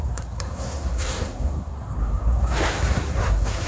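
Small paraffin-wax firestarter flame burning faintly under dry kindling, with a few soft, scattered crackles over a low steady rumble.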